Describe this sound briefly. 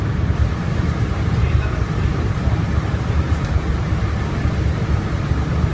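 A tour boat's engine running steadily with a low rumble, over the rush of the wake churning the lake water.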